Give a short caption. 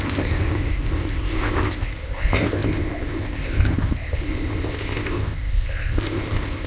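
Mountain bike riding a dirt trail, heard from a camera on the rider: heavy wind buffeting on the microphone over the rolling of the tyres, with scattered clicks and rattles as the bike goes over bumps.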